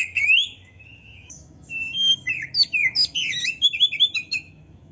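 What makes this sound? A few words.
magpie-robin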